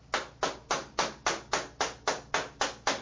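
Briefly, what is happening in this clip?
Ratchet wrench turning a frame slider bolt on a Ducati Monster 620 with quick short back-and-forth strokes.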